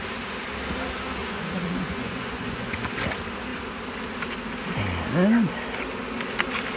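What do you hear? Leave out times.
Honeybee swarm buzzing steadily around the open hive box.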